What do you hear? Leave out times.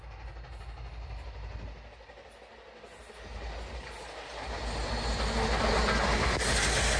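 Canadian Pacific 2816, a 4-6-4 Hudson steam locomotive, and its train passing close at speed.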